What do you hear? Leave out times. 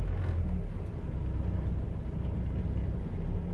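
Paccar MX-13 diesel engine of a Peterbilt 579 idling steadily at about 600 rpm, heard from inside the cab.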